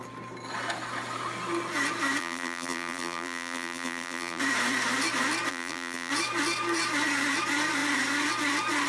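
Drill press with a large hole saw cutting into quarter-inch steel plate at its slowest speed. The motor runs lightly for about a second, then the teeth bite and a loud grinding cut sets in, with a squealing tone that wavers up and down.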